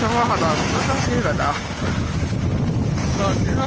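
Steady wind buffeting the microphone of a skier moving downhill.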